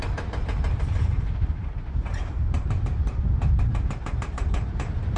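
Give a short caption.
A Volvo wheel loader's diesel engine working under load.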